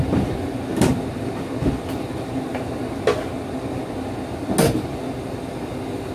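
A few scattered clicks and knocks of a kitchen cupboard and the things in it being handled. The loudest knock comes just under five seconds in.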